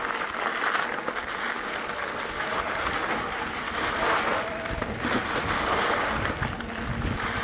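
Mountain bike riding a loose dirt trail: steady rushing, crunching noise of the tyres on the ground, with scattered clicks and rattles from the bike.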